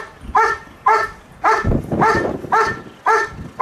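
A dog barking steadily and rhythmically, about eight short barks at roughly two a second.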